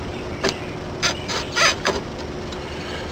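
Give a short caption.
Scattered small metallic clicks and taps, about half a dozen.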